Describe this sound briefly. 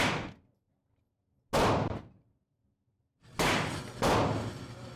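Gunshots fired one at a time in an indoor shooting range, about fifteen at uneven intervals. Each is a sharp crack with a short echoing tail.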